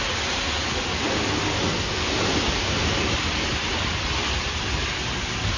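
High-pressure water spray from a self-serve car wash wand, hissing steadily.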